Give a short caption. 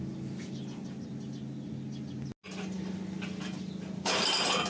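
A steady low electrical hum in the room.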